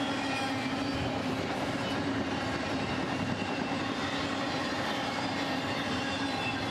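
Double-stack intermodal well cars rolling past on steel wheels: a steady rumble of wheels on rail with a low hum and faint high-pitched wheel squeals.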